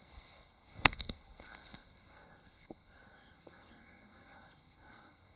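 A golf iron striking the ball once, a single sharp click about half a second in, with faint outdoor quiet around it.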